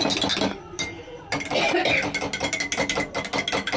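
A spoon stirring quickly in a glass mug of coffee, clinking rapidly against the glass, with a brief let-up about a second in.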